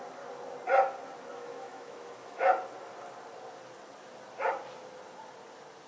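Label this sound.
dog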